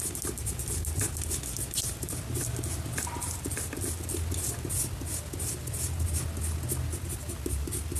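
Eraser rubbed rapidly back and forth on drawing paper, scrubbing out graphite pencil shading: a faint, dry, scratchy rustle of many short strokes.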